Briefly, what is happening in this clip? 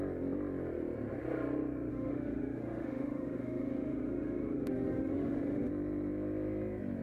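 Yamaha TW200's single-cylinder four-stroke engine running under way, its pitch rising and falling with the throttle.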